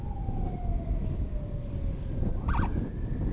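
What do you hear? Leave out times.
Emergency escort siren.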